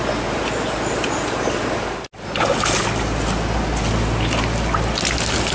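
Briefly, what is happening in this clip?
Steady outdoor water ambience with faint ticks.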